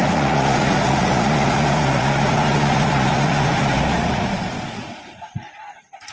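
Mahindra tractor's diesel engine running steadily under load, then its note drops about three and a half seconds in and dies away. Two short knocks follow in the quiet near the end.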